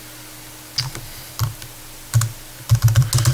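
Computer keyboard being typed on: a few separate key presses, then a quick run of keystrokes near the end.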